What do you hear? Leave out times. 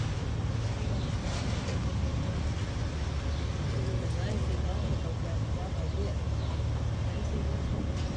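Motorcycle engine idling, a steady low rumble.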